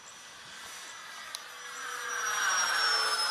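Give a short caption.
Electric ducted fans of an XFly J-65 model jet flying past.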